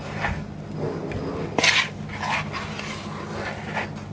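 Cake batter being folded in a plastic mixing bowl: a few short scrapes and squelches of the utensil through the thick mixture and against the bowl, the loudest about two seconds in.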